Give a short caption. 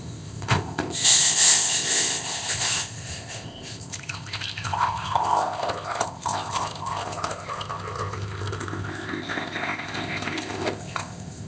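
Warm water poured from a steel pot into a drinking glass, splashing and gurgling as the glass fills.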